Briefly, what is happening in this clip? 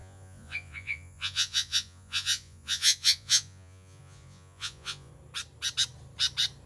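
Sooty-headed bulbul calling in repeated bursts of quick chattering notes, with a few downward-sliding notes mixed in.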